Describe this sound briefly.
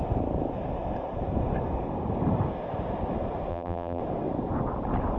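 Waterfall pouring into a rock pool: a steady rushing roar, with water lapping and splashing right at the microphone as it is carried along the surface.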